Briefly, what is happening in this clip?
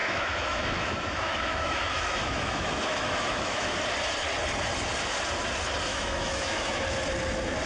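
Airbus Beluga XL's twin Rolls-Royce Trent 700 turbofans as it touches down and rolls out.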